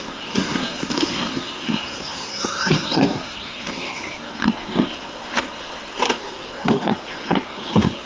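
A string of irregular sharp clicks and knocks, about a dozen, the loudest pair about three seconds in, with birds chirping and one quick trill in the background.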